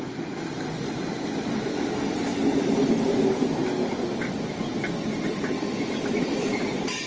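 Merseyrail Class 507 electric multiple unit running in alongside the platform: a steady rumble of wheels on rail, loudest about three seconds in, with a few light clicks.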